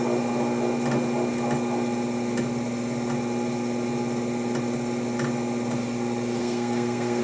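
Electric potter's wheel running with a steady hum while wet clay is thrown on it, with a few faint ticks.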